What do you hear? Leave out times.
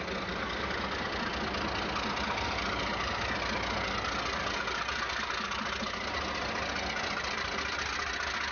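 48 class Alco diesel locomotives hauling a freight train.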